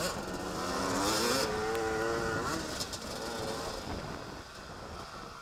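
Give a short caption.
Motocross bike engine revving up and dropping back over and over as it is ridden around the track, the pitch climbing in repeated sweeps, with wind and rough noise on the helmet-mounted microphone.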